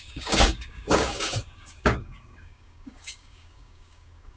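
Plywood table of a homemade CNC router being slid off its drawer slides: two scraping rubs in the first second and a half, then a knock about two seconds in and a couple of faint clicks.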